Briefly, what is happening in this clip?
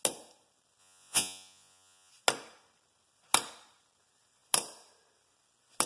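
Small sledgehammer striking a plastic fidget spinner on a concrete floor. A few irregular knocks come first.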